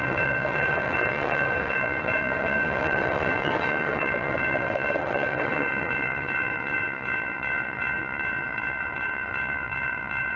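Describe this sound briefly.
Coaster commuter train's diesel locomotive sounding its multi-chime horn on approach: a short blast.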